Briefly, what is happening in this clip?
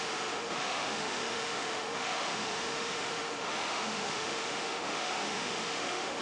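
Racing sprint motorcycle engine running loud and revving, its pitch rising and falling over and over.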